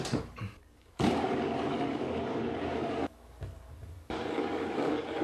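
Electric blender running, pureeing boiled rice-cake slices with their cooking water into a thick batter. It starts about a second in, stops for about a second near the middle, then runs again.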